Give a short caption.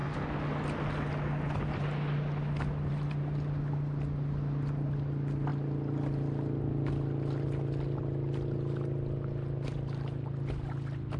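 Wind buffeting the microphone and choppy water slapping against a plastic kayak's hull.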